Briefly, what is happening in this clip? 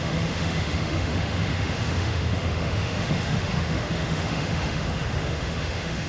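A BNSF intermodal freight train's container and trailer cars roll past, their wheels rumbling and clattering steadily on the rails.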